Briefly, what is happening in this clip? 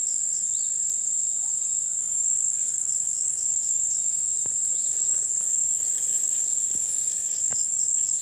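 Insects trilling steadily in one high, unbroken tone, with a few brief knocks over it.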